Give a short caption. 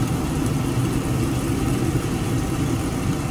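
Food cooking in a frying pan under a steamed-up glass lid on the stove, over a steady low hum with a faint hiss.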